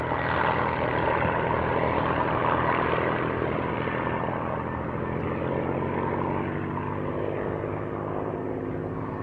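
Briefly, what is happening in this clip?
A P-51D Mustang's Packard Merlin V-12 engine at display power in a low fly-past.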